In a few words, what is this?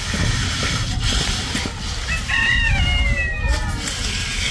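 trowel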